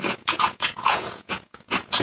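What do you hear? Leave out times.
Two people eating moong dal khichdi with their hands, close to the microphone. Irregular chewing, lip-smacking and crunching mouth sounds go on throughout.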